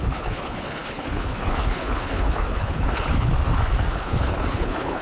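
Wind buffeting the microphone: an uneven, gusting low rumble over a steady hiss.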